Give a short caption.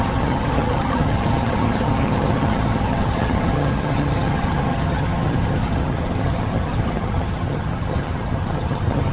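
MSRTC bus diesel engine running under way, with a steady hum of road and tyre noise heard from the driver's cabin.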